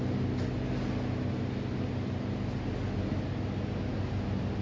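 Steady low machinery hum in a hydropower station's machine hall, several constant low tones over an even rushing noise, with no change in pitch or level.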